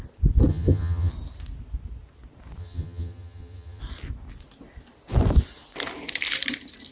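Rustling and crackling handling noises, with a low thump about five and a half seconds in and a patch of sharp crackles just after.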